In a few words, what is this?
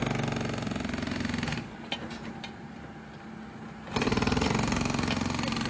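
hydraulic hammer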